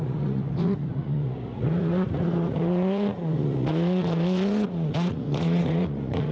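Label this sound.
race car engine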